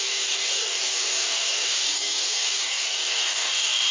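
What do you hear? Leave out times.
Angle grinder with a cutoff wheel cutting a polycarbonate mirror sheet, the wheel melting its way through the plastic. The motor's whine sags in pitch as the wheel bites in and climbs back when it comes free, several times, over a steady hiss from the cut.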